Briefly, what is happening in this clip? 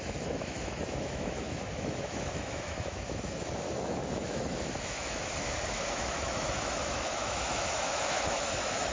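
Sea surf washing onto a sandy beach, mixed with wind noise on the microphone.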